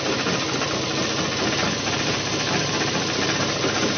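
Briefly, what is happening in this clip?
Electric sewing machine running steadily, its needle stitching rapidly along a seam in cotton dress fabric.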